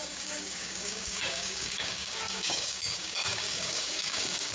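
Chopped onion frying in a pan with cumin and asafoetida, sizzling steadily, while a spoon scrapes and knocks against the pan as it is stirred several times.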